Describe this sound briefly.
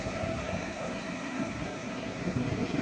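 SNCF TGV Duplex power car running while the train stands at the platform: a steady whine made of several tones over a low rumble, drifting slightly lower in pitch.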